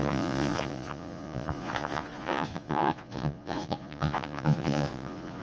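Ninja blender's screw-on blade base being twisted off its plastic cup by hand: plastic scraping and clicking, with louder rasping scrapes about two and a half, three and five seconds in.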